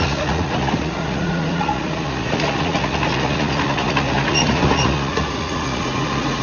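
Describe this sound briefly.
Garbage truck's diesel engine running steadily and speeding up briefly several times, with repeated sharp clanks and knocks as heavy carts are dumped and packed.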